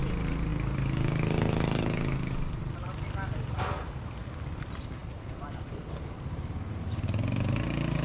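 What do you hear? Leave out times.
Road noise while cycling.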